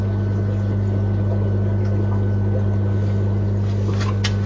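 Steady low hum of running aquarium equipment with water trickling from a sponge filter, and a couple of faint clicks about four seconds in.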